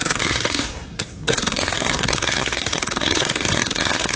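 Krytac P90 airsoft gun with an HPA drop-in kit (Wolverine Hydra engine) firing on full auto: a short burst of rapid shots lasting just under a second, then after a brief pause a long unbroken burst.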